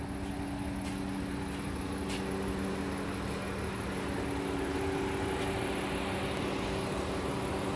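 Minivan engine idling with a steady low hum, growing slightly louder toward the end.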